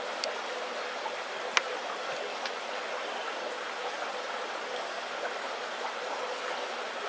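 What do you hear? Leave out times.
Aquarium sponge filters bubbling: a steady watery rush of air-lift bubbles with a few small clicks.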